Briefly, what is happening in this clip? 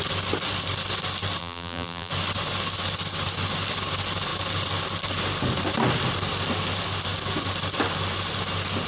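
Chopped onion and garlic sizzling in hot oil in an aluminium pot.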